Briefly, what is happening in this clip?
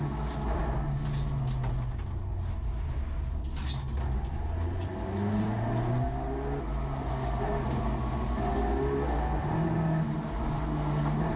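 Car engine heard from inside the cabin, driven hard through a cone slalom, its revs climbing and falling again and again as the driver accelerates and lifts between the cones.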